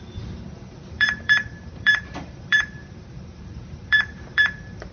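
Stratus time clock's touchscreen keypad beeping once for each digit pressed while an employee number is entered: six short, high beeps at uneven intervals.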